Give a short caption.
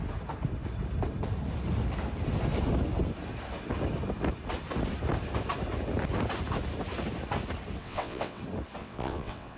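Nilgiri Mountain Railway toy train running on metre-gauge track, heard from a carriage window: a steady rumble with the wheels clattering irregularly over the rail joints.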